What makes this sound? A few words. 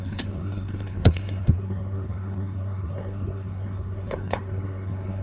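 turntable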